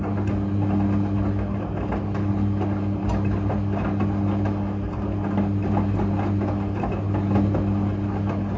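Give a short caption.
Midea front-loading washing machine running a wash cycle: the drum motor hums steadily while the wet laundry tumbles and flops inside the drum.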